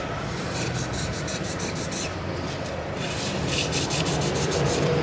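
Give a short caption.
Cloth dampened with isopropyl alcohol rubbing back and forth over a graphics card's GPU die, scrubbing off old thermal paste: a soft, scratchy wiping in many short strokes.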